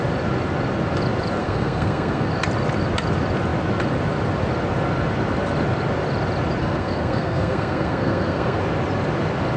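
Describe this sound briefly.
Steady hum and rumble of a 45-tonne electric locomotive working in a freight yard. Faint high chirping comes and goes over it, with a few sharp clicks.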